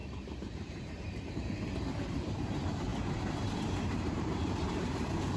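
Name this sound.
freight train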